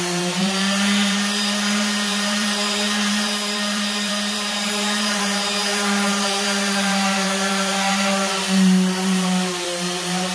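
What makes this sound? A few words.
orbital sander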